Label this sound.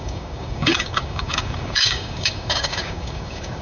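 clicks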